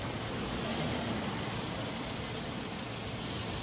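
Steady street traffic noise, with a brief high-pitched squeal about one and a half seconds in that lasts under a second.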